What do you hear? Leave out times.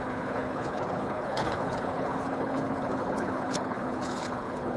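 Vehicle engine idling steadily with a constant low hum, with a few light clicks scattered through it.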